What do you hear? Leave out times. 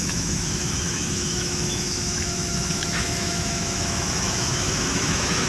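A cat chewing wet food and kibble from a metal bowl close up, with scattered small clicks, over a steady high insect drone and a low rumble.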